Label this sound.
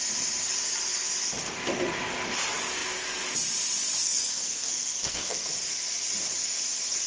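woodworking machine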